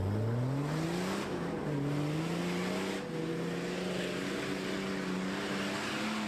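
Off-road 4x4 engine revving hard under load, its pitch climbing steadily with one brief dip about one and a half seconds in, under a rushing noise. The revs and the noise cut off suddenly near the end.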